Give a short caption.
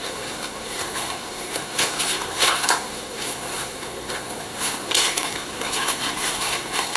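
Rustling and crinkling of a brown shipping package being handled and opened as the Blu-ray cases are pulled out.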